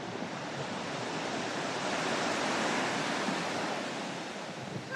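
Small sea waves breaking and washing up a sandy beach: a steady surf noise that swells to its loudest about halfway through and then eases.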